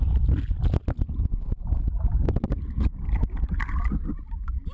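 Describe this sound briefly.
Water rushing and gurgling against a waterproof action-camera housing as the camera is swept through a swimming pool underwater, with many knocks on the case.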